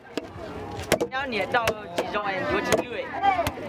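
Wooden mallets pounding steamed sticky rice in a wooden trough for rice cakes: about eight sharp, irregularly spaced knocks, with voices of onlookers in the middle.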